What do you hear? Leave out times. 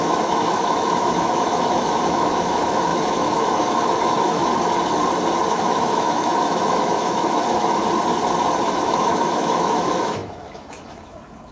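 Hoover Optima OPH714D washing machine's water inlet valve letting wash water into the drum.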